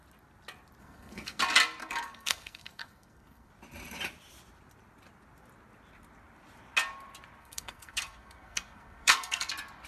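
Icicles being knocked off a roof edge with a snow shovel: three main crashes, each trailing into a clatter of ice pieces shattering and tinkling down, with smaller knocks and clinks between.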